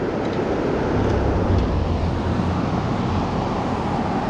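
Steady rush of fast-flowing river water, with a low rumble of wind on the microphone for a second or so starting about a second in.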